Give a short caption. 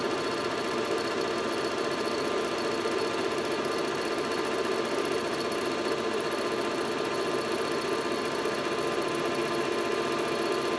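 Metal lathe running steadily.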